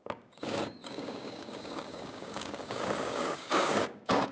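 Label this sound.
power driver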